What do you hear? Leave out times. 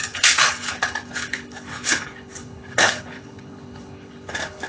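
Kitchen knife slicing red onions on a stainless steel plate.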